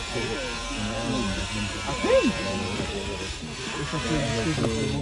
Sound effects > Other mechanisms, engines, machines
House work noises
Work noise on a house in Calanques National Park.